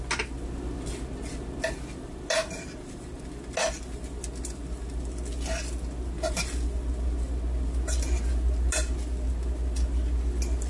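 Kitchen utensils clinking against dishes: about seven sharp, irregularly spaced clinks, each with a short ring, the loudest about two and a half and four seconds in, over a steady low hum.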